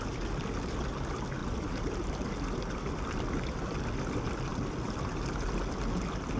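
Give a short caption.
Shallow stream rushing and trickling over rock slabs, a steady flow of water.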